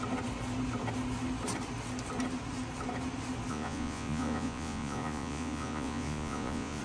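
SAGA A3 Pro decal cutting plotter running, its cutting head travelling over a sticker sheet: a steady motor hum with faint, scattered light ticks.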